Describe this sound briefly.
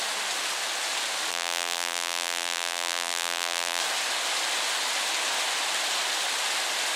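Heavy rain pouring down, a dense, even hiss that holds steady throughout.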